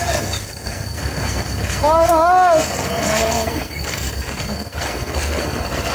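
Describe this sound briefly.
Outdoor background with a faint steady high-pitched whine while a firework mortar fuse burns down.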